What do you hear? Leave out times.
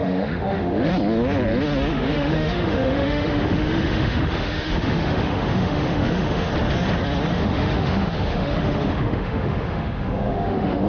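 Motocross dirt bike engines racing, revving up and falling off again and again, with several engines overlapping.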